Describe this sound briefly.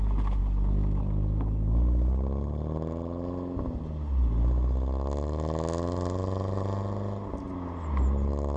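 Alfa Romeo Brera S 2.2's four-cylinder engine heard at the tailpipes through a stainless steel cat-back exhaust with the centre silencer removed, the car under way. The note climbs in pitch again and again as the car accelerates through the gears, falling back at each gear change.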